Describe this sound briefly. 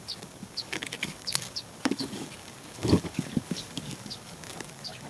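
Hand digging in compacted garden soil with a weeding tool while leeks are pulled: irregular scrapes, clicks and rustles of soil and leaves.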